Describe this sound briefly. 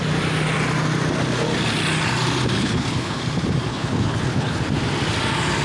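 Motorcycle and vehicle engines running and passing close by in street traffic, mixed with the voices of a crowd.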